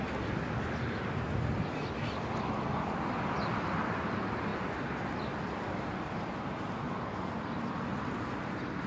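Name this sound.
traffic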